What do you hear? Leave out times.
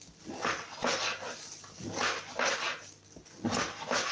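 Kitchen knife slicing raw peeled pumpkin into thin strips and knocking on the cutting board: about a dozen sharp cuts at an uneven pace, with soft scraping between them.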